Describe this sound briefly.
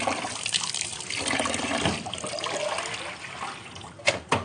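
Tap water running into a stainless steel sink and bowl, splashing as squid pieces are washed by hand.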